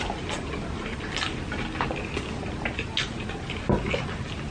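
Close-up eating sounds from hands-on eating of fried milkfish and rice: chewing and lip smacks with scattered small clicks. A single low thump comes about three and a half seconds in.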